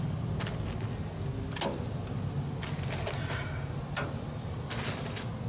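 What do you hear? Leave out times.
Metal tongs clicking and clacking against the smoker's grate and the ribs as beef short ribs are lifted off and laid on aluminium foil.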